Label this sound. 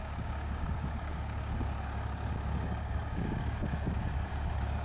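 tractor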